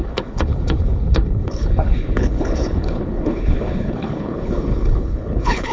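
A kitchen knife chops an onion on a plastic cutting board, several quick chops in the first second and a half. Then the blade scrapes and slides the diced onion across the board into a frying pan. Wind rumbles on the microphone throughout.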